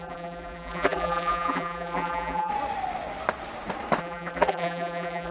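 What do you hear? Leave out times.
Fireworks going off.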